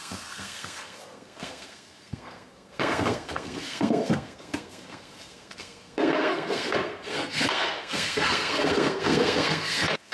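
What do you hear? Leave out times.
Hand work on a hardboard template laid over wooden floorboards.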